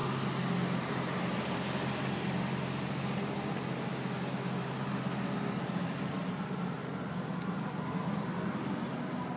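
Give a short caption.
Motor vehicle traffic noise.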